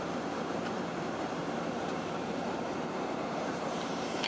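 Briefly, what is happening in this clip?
Steady cabin noise inside a Boeing 777-300 while it taxis: engine hum and air-conditioning rush blended into one even roar.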